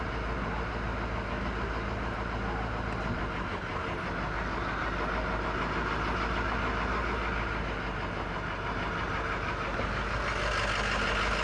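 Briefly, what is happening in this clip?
Fire engine's engine running as it comes up the street, heard from inside a car, as a steady low rumble.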